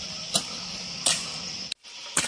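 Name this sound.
chopping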